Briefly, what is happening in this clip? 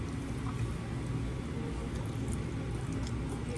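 A person eating pasta with a fork: quiet chewing.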